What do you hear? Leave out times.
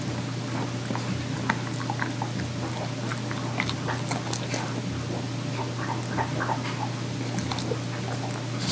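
Old English bulldog gnawing on a Busy Bone chew treat: faint, irregular clicks and crunches of teeth on the treat.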